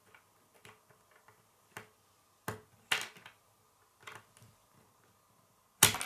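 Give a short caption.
Plastic K'nex rods and connectors clicking and rattling as they are handled and snapped together, at an irregular pace.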